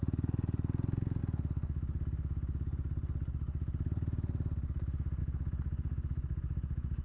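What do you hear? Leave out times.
KTM RC sport bike's single-cylinder engine with an aftermarket exhaust, ticking over at low speed and idle with an even pulse.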